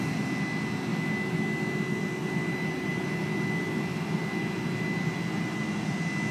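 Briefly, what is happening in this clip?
Boeing 747-400ER's GE CF6-80C2 turbofan engines running at climb power just after takeoff, heard from inside the cabin over the wing: a steady roar with a high whine held at one pitch.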